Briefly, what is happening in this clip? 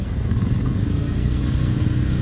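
Quad-bike (ATV) engines running steadily at low revs through deep mud.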